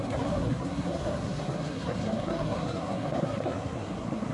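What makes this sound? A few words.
engine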